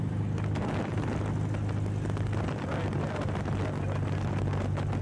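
Light aircraft in flight, heard from inside the cabin with the door and window open: a steady engine and propeller drone, with wind rushing and buffeting the microphone.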